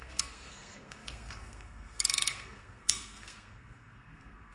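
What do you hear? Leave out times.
Ratchet wrench on the crankshaft snout turning a bare V6 engine over by hand, its pawl clicking as the handle is swung back and forth.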